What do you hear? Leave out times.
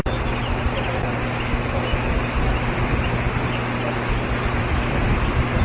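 Steady outdoor background noise of wind and distant traffic or machinery.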